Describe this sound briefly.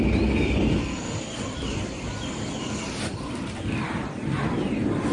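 Outdoor rural ambience: steady low background noise with a few faint bird chirps.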